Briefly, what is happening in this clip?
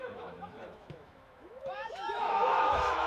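Small crowd of football spectators shouting.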